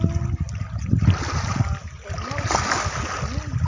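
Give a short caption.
Wind gusting across the phone's microphone in uneven low rumbles, over the wash of small waves lapping at a lake shore.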